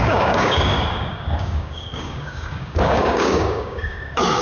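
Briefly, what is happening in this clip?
Squash rally: the ball is struck hard by rackets and smacks off the court walls and floor, a string of sharp, echoing hits at irregular intervals. Short high squeaks come between the hits.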